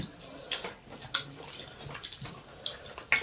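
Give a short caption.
Close-up wet eating sounds: hands mixing and squishing rice with curry, and chewing and lip smacks, as a string of irregular short clicks and squelches.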